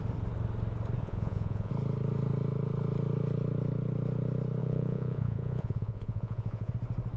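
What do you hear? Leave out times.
Honda Grom's small single-cylinder engine, fitted with a budget aftermarket exhaust, puttering at low revs.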